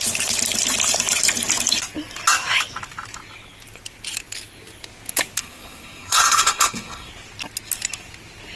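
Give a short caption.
Water pouring over rice in a steel bowl.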